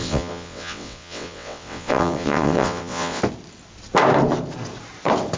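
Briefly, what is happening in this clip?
Heavy rubber horse stall mats being laid and shifted in a pickup truck bed. A run of dull thuds and knocks.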